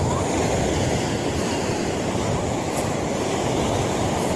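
Rough sea surf washing steadily onto a rocky beach.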